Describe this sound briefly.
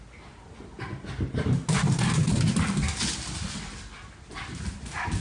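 Small dogs making noises as they play, with scuffling on the floor.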